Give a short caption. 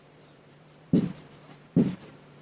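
Marker pen writing on a whiteboard.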